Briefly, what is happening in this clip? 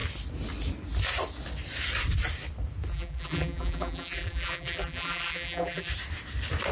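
Paper pages of a handmade hardcover junk journal being turned and handled: soft, irregular paper swishes and rustles.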